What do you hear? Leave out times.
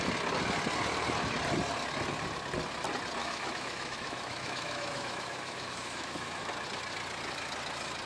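Subaru Forester's flat-four engine running as the car drives over a rutted dirt track, with tyre and wind noise, heard from outside the car's side.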